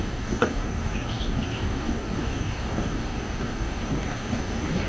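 Tropical forest ambience: a steady low rumbling hiss under a continuous high insect drone, with a few short bird chirps. One sharp knock about half a second in.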